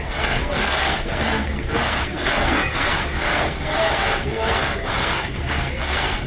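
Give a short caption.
Long-handled push brush scrubbing a wet, soapy carpet on concrete.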